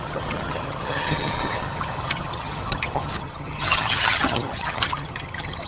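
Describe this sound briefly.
Shallow river water running and splashing close to the microphone around a hand holding a caught rainbow trout in the current.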